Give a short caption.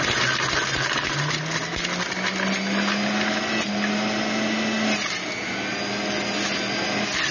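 Electric centrifugal juicer motor grinding carrots, beets and blood oranges fed down the chute with the pusher.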